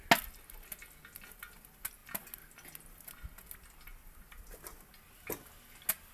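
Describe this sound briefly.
Hot oil sizzling on a smoking steel saj griddle as whole peeled potatoes fry on it, with irregular sharp pops and crackles throughout.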